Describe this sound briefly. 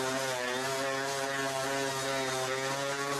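DeWalt random orbital sander running steadily while sanding a wooden frame, a constant motor hum and buzz whose pitch wavers slightly as it is pressed and moved over the wood.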